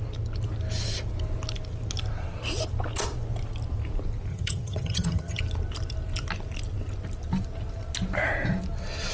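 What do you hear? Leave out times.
A man chewing mouthfuls of rice and fish: many wet smacks and clicks, with a few sharper clicks standing out, over a steady low hum.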